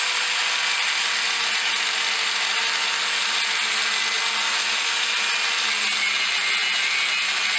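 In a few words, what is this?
angle grinder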